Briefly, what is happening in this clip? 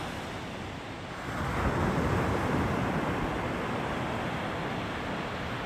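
Small waves breaking and washing up a sandy beach.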